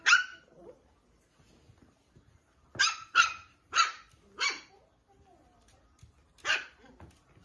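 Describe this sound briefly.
A small dog barking in short, sharp, high-pitched yaps, in quick runs of one to four with pauses between: play barking to get the other dog to play.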